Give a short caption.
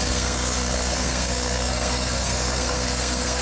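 Case 830 tractor running at a steady speed to drive a Gehl silo blower, with chopped corn being fed into the blower's hopper from a chopper box.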